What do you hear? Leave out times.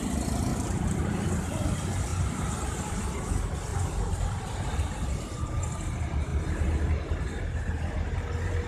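Busy street traffic: cars and motorbikes passing with a continuous, rising and falling engine rumble.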